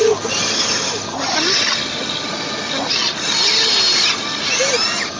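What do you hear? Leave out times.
Electric motors and gearboxes of a Huina radio-controlled excavator whining in short spells, each rising, holding and falling in pitch as the boom, arm and bucket move, over a gritty mechanical rattle.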